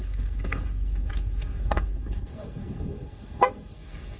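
Low vehicle rumble with a few clicks and a knock about two seconds in, then the level drops. Near the end comes a single short chirp from a Ram pickup's horn, typical of the truck being locked with its key fob.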